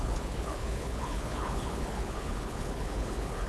Houliao, Fangyuan Township - Under the tree
The sound of the wind, Foot with the sound of leaves, Dogs barking, Birdsong, Distant factory noise, Little Village, Zoom H6
Fangyuan Township, 寮北巷15號